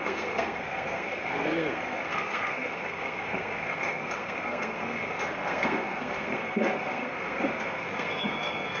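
Steady running noise of a turning potter's wheel as wet clay is shaped on it, with faint voices in the background.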